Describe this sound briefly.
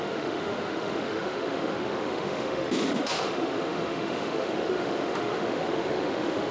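R179 subway car running on elevated track, heard from inside the car: a steady rumble and rattle of wheels on rail.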